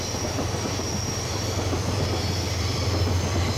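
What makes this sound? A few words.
train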